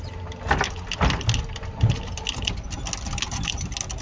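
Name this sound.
golf cart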